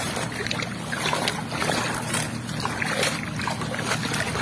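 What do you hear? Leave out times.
Water splashing and dripping in irregular swishes as a fishing gill net is handled and hauled by hand, over a steady low hum.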